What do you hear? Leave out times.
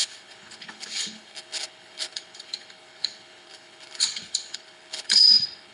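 Hand tool clicking and clinking on metal at irregular intervals as the connecting rod bolts inside an opened Briggs & Stratton 17 HP engine are worked loose, over a faint steady hum.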